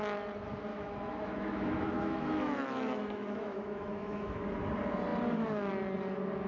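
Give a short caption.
Honda four-cylinder race cars passing one after another at high revs, each engine note dropping in pitch as it goes by, over a steady drone of engines further off.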